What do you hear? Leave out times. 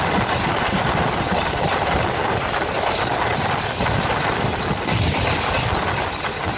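Passenger train running along the track, heard from aboard: a steady rumble of wheels on rail.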